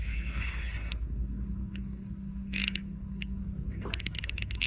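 Small baitcasting reel clicking in short spurts, a rapid run of clicks near the end, while a large hooked carp pulls on the line. A steady low hum runs underneath.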